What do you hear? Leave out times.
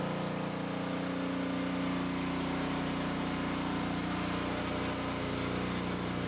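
Husqvarna 1830HV snow blower's 414 cc single-cylinder engine running loud just after a cold electric start on full choke.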